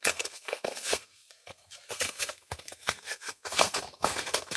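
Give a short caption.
A small product box being opened and its packaging handled.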